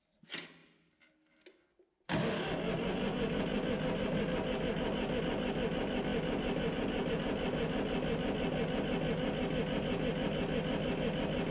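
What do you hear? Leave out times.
Massey Ferguson 35X tractor's Perkins three-cylinder diesel being turned over on the starter motor with the stop cable pulled out, so it cranks without firing.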